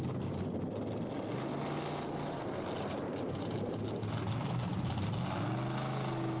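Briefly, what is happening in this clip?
Mega mud truck engine revving hard through a mud pit, the pitch climbing and falling again and again as the throttle is worked.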